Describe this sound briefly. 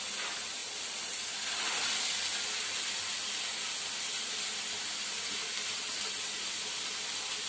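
Tomato-onion masala sizzling steadily in hot oil in a kadai as sprouted moong beans are tipped in.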